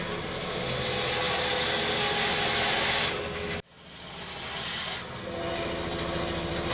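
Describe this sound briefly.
Bandsaw running and cutting through a block of red cedar, a steady whir of the motor and blade under the hiss of the cut.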